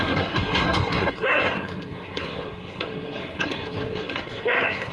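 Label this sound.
dog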